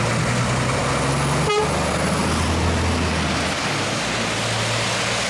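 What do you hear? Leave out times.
Scania truck engines running on the road over tyre and road noise.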